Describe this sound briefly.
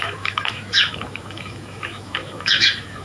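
A small sheet of paper being folded and creased by hand.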